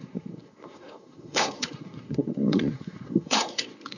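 Two single shots from an AK-47-pattern rifle, about two seconds apart.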